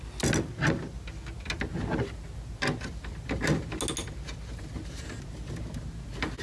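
Scattered small clicks and knocks of a hand driver with a tiny Torx bit against the plastic sunroof sunshade frame as it is set on a small screw, then a short hiss near the end.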